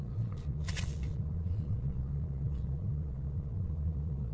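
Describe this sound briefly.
Steady low rumble of a car, heard from inside its cabin. A few soft rustles sit over it.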